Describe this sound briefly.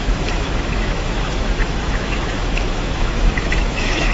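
Kayak paddle strokes in calm water: the blade dipping, splashing and dripping.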